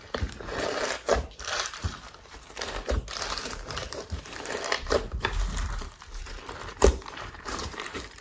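Glossy slime mixed with soft clay being kneaded and squeezed by hand: a wet, crackly squishing with irregular clicks and a few louder pops.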